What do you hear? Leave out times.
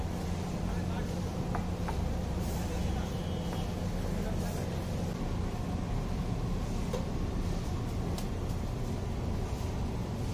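Onions, tomatoes and spices frying on a large flat iron tawa under a loud, steady low rumble, with voices in the background.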